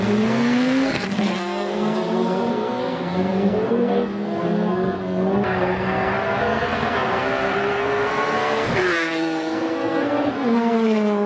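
Rallycross race car engines under hard acceleration, pitch climbing and then dropping back sharply several times as they shift up through the gears.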